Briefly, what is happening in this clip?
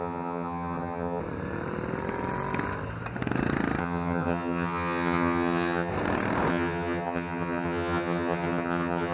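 Motorcycle engine heard from the rider's own bike as it pulls away and accelerates. The revs rise and drop back several times as it shifts up through the gears, and wind noise grows louder as speed builds.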